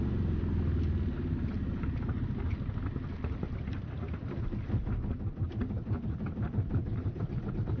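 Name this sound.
boat engine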